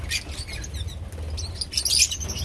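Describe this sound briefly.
A large flock of lovebirds chirping and chattering all at once, many shrill overlapping calls with a couple of brief lulls, over a low rumble.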